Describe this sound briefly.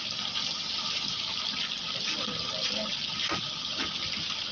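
Chicken pieces deep-frying in hot oil in a karahi.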